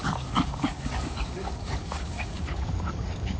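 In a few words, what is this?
dog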